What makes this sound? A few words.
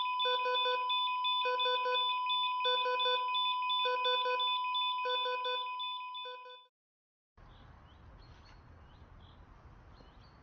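heart monitor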